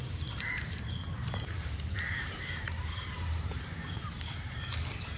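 Crows cawing, two short caws about a second and a half apart, over a steady low outdoor rumble.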